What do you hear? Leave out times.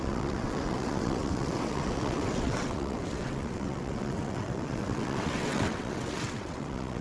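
Rough surf breaking and washing over rocks, with wind buffeting the microphone: a steady rush of noise.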